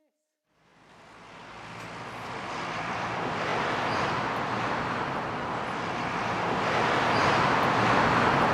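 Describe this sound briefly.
A shouted "Dennis!" repeating as a fading echo.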